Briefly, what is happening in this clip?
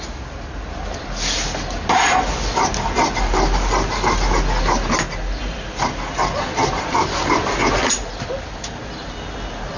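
Tailor's shears cutting through two layers of folded tracksuit fabric, with the blades rubbing as they close. It comes as runs of quick crisp snips, broken by short pauses.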